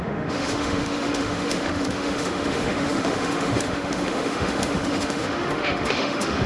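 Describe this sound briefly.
Fiido T1 Pro electric cargo bike riding on a tarmac lane: tyres rolling on the road with a steady motor hum and wind on the microphone, the sound shifting at several cuts.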